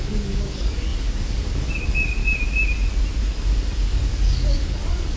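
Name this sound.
bird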